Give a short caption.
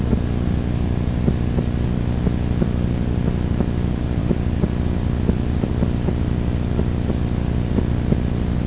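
Steady electrical hum with tape hiss and faint frequent clicks, no game sound: the noise floor of an old videotape transfer.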